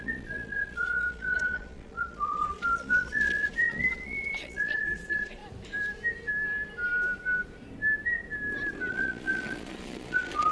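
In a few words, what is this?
whistling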